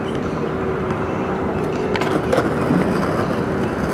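Skateboard or scooter wheels rolling on concrete in a skate park: a steady rumble with a faint hum, and a few sharp clacks about two seconds in.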